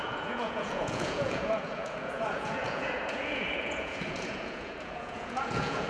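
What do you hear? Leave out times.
Futsal match in an indoor sports hall: players' voices and shouts echoing, with the ball thudding off feet and the hard court now and then.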